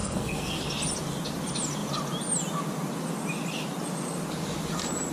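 Birds chirping and calling repeatedly in short, sweeping notes over a steady low background noise.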